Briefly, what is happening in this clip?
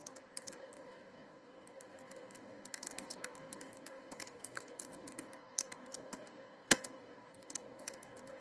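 Typing on a computer keyboard: irregular runs of faint key clicks.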